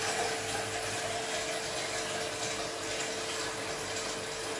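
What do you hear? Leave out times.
Kitchen tap running steadily, water filling a vessel, over a constant hum.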